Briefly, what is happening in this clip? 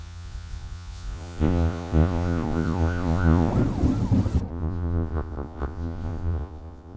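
Thunderstorm: steady rain.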